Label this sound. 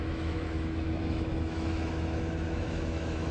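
motor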